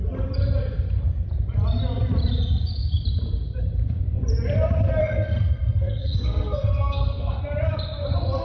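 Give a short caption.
Basketball bouncing on a hardwood gym floor during play, with players and coaches shouting and calling out throughout, echoing in the large gym.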